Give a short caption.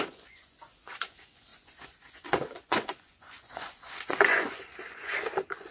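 Dry bamboo sticks and slats scraping, rustling and knocking together in irregular bursts as they are handled and laid by a fire.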